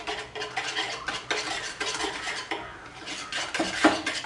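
Wire balloon whisk beating a runny egg, sugar and melted-butter batter in a plastic bowl: fast, continuous clicking and swishing of the wires against the bowl, easing off briefly about three seconds in.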